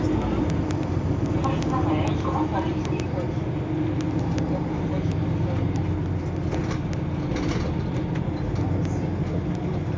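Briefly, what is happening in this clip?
Mercedes-Benz Citaro C2 hybrid city bus idling at a stop, a steady low engine hum that holds even through the whole stretch.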